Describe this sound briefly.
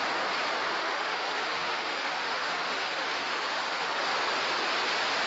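Steady, loud rush of wind over the microphone of a camera mounted on a glider in flight.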